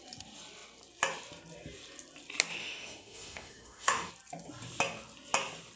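Hand mixing a damp, crumbly batter of semolina, maida and rice flour in a steel bowl: a soft rustling scrape, broken by about six sharp knocks against the bowl.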